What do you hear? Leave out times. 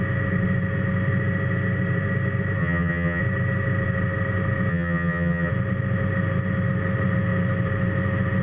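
Helicopter's turbine engine and rotor heard from inside the cockpit: a steady low rumble with a high, even turbine whine.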